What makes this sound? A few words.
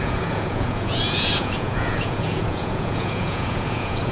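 bird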